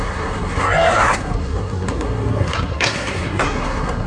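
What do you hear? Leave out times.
Skateboard slides on a waxed marble ledge: sharp clacks of the deck popping and landing.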